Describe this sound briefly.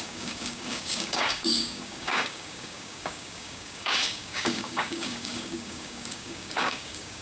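Small hand roller spreading iron-on veneer adhesive over wood veneer: a patchy rolling, rubbing sound in two long stretches. A few sharp knocks come in the latter part.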